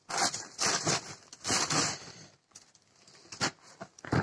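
Plastic packaging wrap rustling and crinkling in irregular bursts as it is pulled off a small boxed toolkit, then a few light clicks and a soft thump as the cardboard box is handled near the end.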